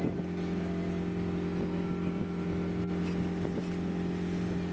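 Passenger boat's engine running steadily under way, a steady drone, with the rush of wake and wind over it and a few faint knocks.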